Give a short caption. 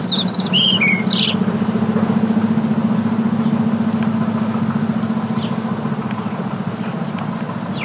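Small birds chirping in quick, high twittering bursts, about four bursts spread through, over a steady low rumble.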